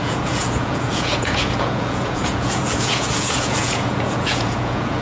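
Hands kneading a firm flour dumpling dough in a stainless steel bowl: soft rubbing, pressing and scuffing of dough against the bowl, with one brief tap about a second in.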